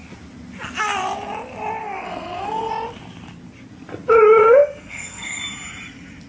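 Large black-and-tan dog whining in a long wavering call, then a short, louder rising call, then a fainter one.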